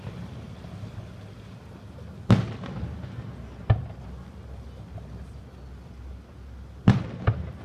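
Aerial firework shells bursting: four booms, the last two about half a second apart near the end.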